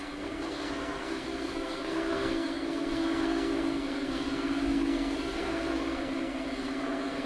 recording of the sound of oscillating fans at the photo museum next to the police check in office - hampi, india - feb. 2008
karnatika, india, 19 February 2007